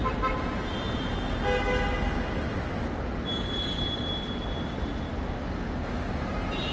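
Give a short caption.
Outdoor road traffic.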